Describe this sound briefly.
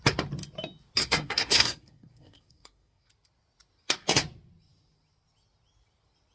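Metal tools and engine parts being handled.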